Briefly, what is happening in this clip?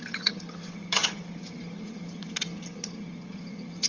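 Plastic sheeting and a small zip-lock bag crinkling, with scattered sharp clicks, as a small plastic USB OTG card reader is handled and set down.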